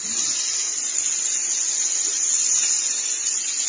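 Chicken masala sizzling in a hot aluminium kadhai on a gas stove, a steady high hiss that grows louder just after the start as water is poured into the pan.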